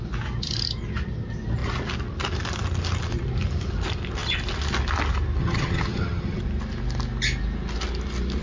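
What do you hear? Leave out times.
Plastic mailer bag crinkling and crackling as it is handled, slit with a utility knife and torn open.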